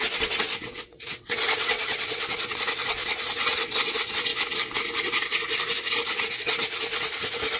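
180-grit sandpaper rubbed by hand in rapid back-and-forth strokes over the cured epoxy-and-glitter coat on the rim of a stainless steel tumbler, knocking down sharp glitter pieces before the final epoxy coat. Really loud, with a brief pause about half a second in.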